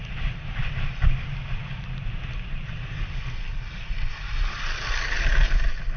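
Wooden sledge's runners hissing over packed snow, with wind on the microphone and a sharp jolt from a bump about one and a half seconds in. Near the end the hiss swells as the sledge skids sideways and throws up snow, braking to a stop.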